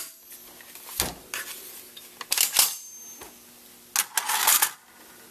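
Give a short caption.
Irregular clicks, knocks and rattles of an FN PS90's metal barrel-and-receiver assembly being handled and fitted back into its polymer stock.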